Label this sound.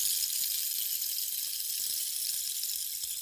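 waterfall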